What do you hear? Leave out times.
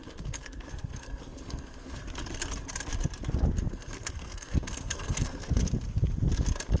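Giant Talon 3 29er hardtail mountain bike ride down a dirt forest singletrack. Wind rumbles on the microphone in uneven surges, while the tyres crunch over the dirt and the bike's frame and parts rattle and knock over bumps.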